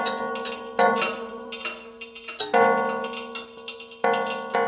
Metal + Decay (Metal Reel)
This is an excerpt from Slow Decay, a project commissioned by Istimrar 2021 - An Irtijal Festival Initiative
Drumming by Nadia Daou playing various percussions on a steel metal plate.
drums, metal, morphagene, noise, percussion-loop